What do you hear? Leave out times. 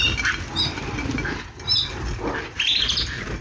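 A flock of canaries chirping and fluttering their wings as they crowd onto a plate to feed on pumpkin.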